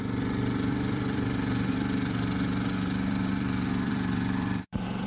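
Small tracked mini excavator's engine idling steadily at an even pitch. The sound cuts out for an instant near the end.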